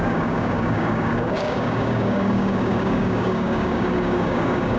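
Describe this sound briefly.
Sports car engines heard from inside a following car in a road tunnel: a steady cruising note.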